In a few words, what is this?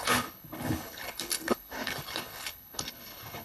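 sewing machine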